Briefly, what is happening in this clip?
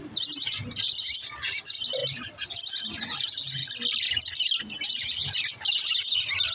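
A flock of budgerigars chattering and warbling together: a dense, unbroken mass of overlapping high chirps.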